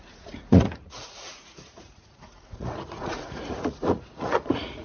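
Handling noise: a thin plastic shopping bag crinkling and rustling as it is picked up and moved, with one sharp knock about a second in, then irregular rustling and small knocks as carpet and loose items are shifted.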